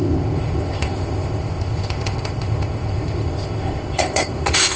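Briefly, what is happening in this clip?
Metal measuring spoons and a spice jar tapping and scraping as dried thyme is measured into a small glass bowl, with small scattered clicks.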